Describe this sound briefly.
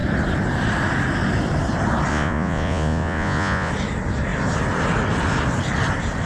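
Gas roofing torch burning steadily, its flame heating Izogam bitumen roofing membrane to lay it. It is loud and wavers slowly.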